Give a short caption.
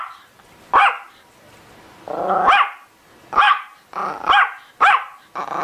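Yorkshire terrier barking over and over in short, separate barks at an uneven pace, with a few longer, drawn-out ones among them.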